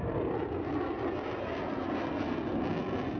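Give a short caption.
Jet noise from a USAF F-35A Lightning II's single Pratt & Whitney F135 turbofan engine as the fighter flies its display. The sound is loud and continuous.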